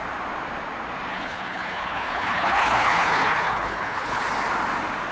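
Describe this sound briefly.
Road traffic: cars passing one after another, each swelling and fading, with a lower engine hum from a heavier vehicle under some passes.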